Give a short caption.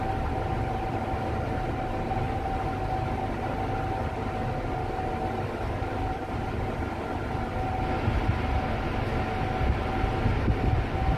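Passenger lift car travelling upward: a steady running hum with one constant whine and a low rumble.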